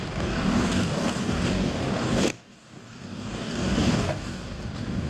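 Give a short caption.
Nissan Patrol SUV engine running under load as the truck crawls through a water-filled rut.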